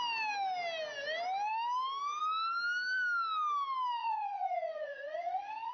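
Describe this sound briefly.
Fire engine siren wailing.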